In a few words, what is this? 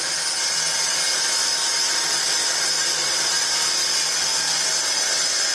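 circular saw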